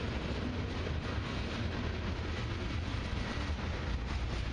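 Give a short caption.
Freight train tank cars and covered hoppers rolling past close by: a steady rumble of steel wheels on the rails with a rapid clatter of wheels over the rail joints.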